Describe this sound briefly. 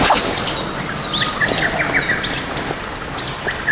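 Small birds chirping and singing in many short, quick notes.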